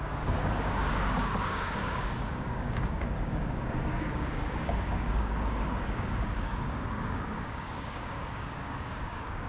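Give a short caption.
Road traffic on a bridge: cars passing.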